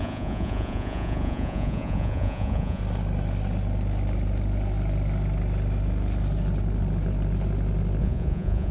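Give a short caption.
Concrete vibrating table running steadily, its motor humming and the steel mould shaking to compact the wet concrete being packed in.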